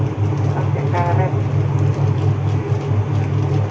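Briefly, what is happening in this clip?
Steady low mechanical hum.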